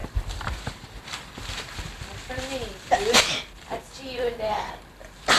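Tissue paper crinkling as a Christmas gift is unwrapped, in two short loud bursts, about halfway through and again near the end, with quieter rustling between. A faint voice murmurs in between.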